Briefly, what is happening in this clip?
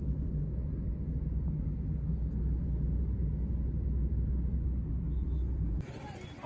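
Steady low rumble of a car driving, engine and road noise heard from inside the cabin.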